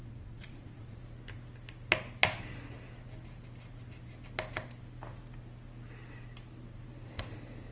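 A few small, sharp clicks of a precision screwdriver working the tiny screws inside an opened iPhone 8 Plus: a close pair about one and a half seconds in, another pair near the middle, and one more later, over a low steady hum.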